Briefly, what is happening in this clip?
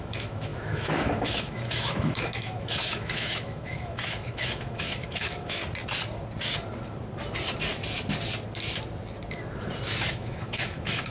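Aerosol spray can of clear coat hissing in many short bursts and a few longer passes over a motorcycle helmet.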